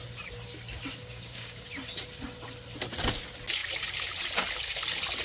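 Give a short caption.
Scattered knocks and taps of bamboo being handled.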